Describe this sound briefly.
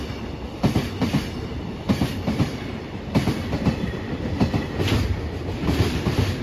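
Long freight train of container wagons passing close at speed: a steady rumble with wheels clattering in a repeating rhythm over the rail joints.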